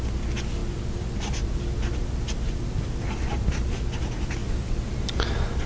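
Stainless steel medium nib of a Lamy AL-Star fountain pen faintly scratching across notepad paper in short, irregular strokes as words are handwritten.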